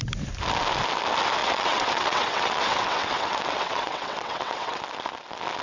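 Wind buffeting the microphone, then about half a second in a steady hiss of heavy rain takes over and keeps on.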